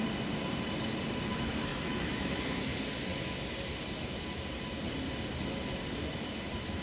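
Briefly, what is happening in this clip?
Indian Railways express train hauled by a WAP-7 electric locomotive, rolling slowly alongside a station platform as it comes in to stop.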